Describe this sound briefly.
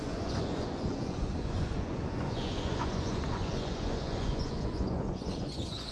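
Go-kart racing flat out, heard from on board the kart: a continuous loud run of drive noise and rushing air on the microphone.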